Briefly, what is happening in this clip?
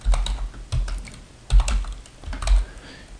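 Computer keyboard being typed on.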